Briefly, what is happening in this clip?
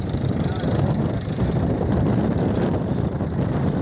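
Mahindra tractor's diesel engine running steadily under load, pulling a seed drill through tilled soil.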